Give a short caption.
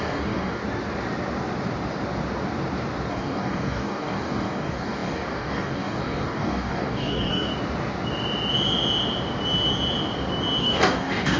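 Beijing Subway Line 7 train running between stations, heard from inside the car as a steady rumble of wheels and running gear.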